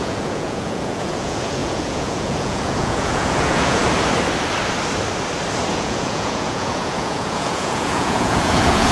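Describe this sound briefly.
Baltic Sea surf breaking and washing onto a sandy beach.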